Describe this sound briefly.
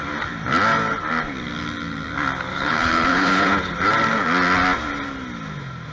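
Dirt bike engine revving up and dropping back over and over as the rider accelerates, shifts and backs off through the track's turns and straights, heard from a helmet-mounted camera.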